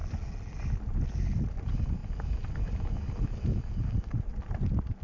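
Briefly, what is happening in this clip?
Wind buffeting the microphone of a camera on a mountain bike moving along dirt singletrack. Under it, the low rumble of tyres on the trail, with scattered clicks and knocks of the bike rattling over bumps.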